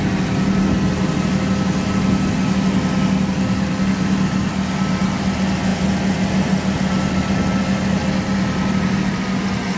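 Zetor Crystal 170 HD tractor's diesel engine running steadily at constant speed, a loud even drone with a strong low hum.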